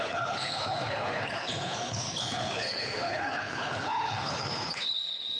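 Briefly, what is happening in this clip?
Basketball game in a gym: players' and spectators' voices echoing in the hall, with a ball bouncing on the hardwood court.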